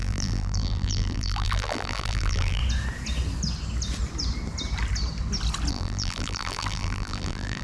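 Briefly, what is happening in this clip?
A hooked fish thrashing and splashing at the surface while being played on a rod.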